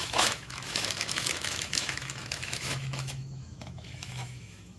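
Plastic snack bag crinkling and rustling as a hand rummages in it for the last frozen pizza rolls, with a sharp tap about half a second in, over a faint steady low hum.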